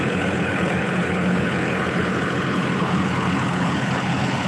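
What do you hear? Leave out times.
Tractor engine running steadily at a constant speed as it powers a grain thresher, with the thresher's machinery turning along with it.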